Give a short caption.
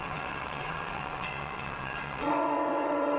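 Passenger coaches rolling past close by, a steady noise of steel wheels on rail with many fine clicks.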